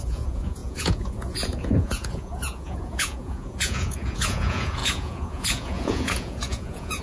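Small knife peeling a raw potato by hand: short, irregular scraping clicks of the blade cutting the peel, with a few soft knocks.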